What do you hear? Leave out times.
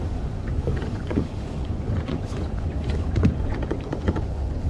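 Fishing from a kayak with a baitcasting rod.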